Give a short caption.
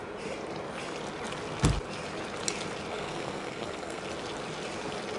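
Rice cooking in mutton stock in a wide pan, the liquid simmering with a steady watery bubbling hiss.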